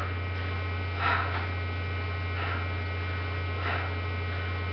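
Steady low electrical mains hum, with faint breathy puffs about every 1.3 seconds: exhalations on each toe-touch crunch.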